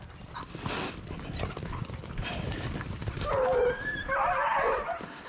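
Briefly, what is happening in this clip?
Hunting dogs yelping and whining in short, pitch-bending cries.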